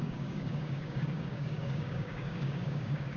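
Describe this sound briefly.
A miniature railway locomotive's engine running steadily at an even speed, with no change in pitch.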